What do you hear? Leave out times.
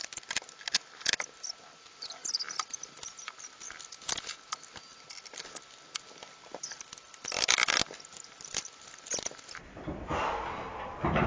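Flat-pack wooden bed being assembled, the sound fast-forwarded.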